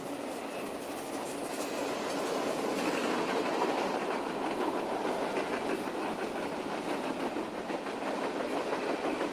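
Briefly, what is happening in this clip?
BNSF mixed freight train's cars rolling steadily past, a continuous rattle of steel wheels on rail with a close, rapid clicking of wheels over the track.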